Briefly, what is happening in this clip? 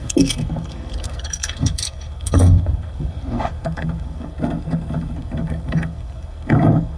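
Hand tools working the top nut of a rear shock absorber mount: scattered metal clicks and clanks from a wrench and locking pliers on the shock shaft and nut.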